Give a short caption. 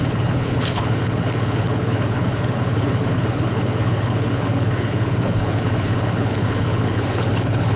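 Car running along a paved road, heard from inside the cabin: a steady low engine and road hum.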